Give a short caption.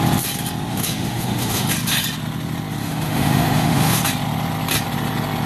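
Backpack brush cutter's engine running hard, its pitch rising and dipping as the throttle is worked. Frequent short crackles and snaps come as the blade cuts through undergrowth.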